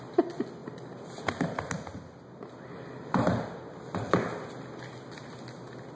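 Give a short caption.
Scattered taps and knocks from a Yorkshire terrier's claws and feet on a hardwood floor as it scampers about.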